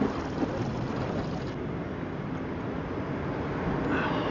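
Steady road-traffic noise with no one speaking.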